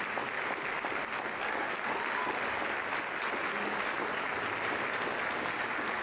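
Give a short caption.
Concert audience applauding loudly and steadily after a band piece.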